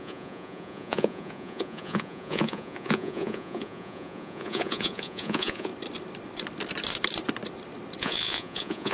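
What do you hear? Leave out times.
Wooden door parts and metal bar clamps being handled on a workbench while a frame-and-panel door is dry-fitted and clamped up.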